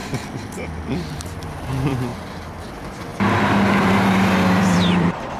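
Low vehicle traffic rumble. A little past halfway, a much louder steady humming noise cuts in and cuts off abruptly about two seconds later.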